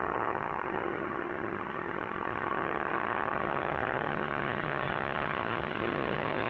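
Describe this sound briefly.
Airbus A340-600 with its four Rolls-Royce Trent 500 turbofans flying past.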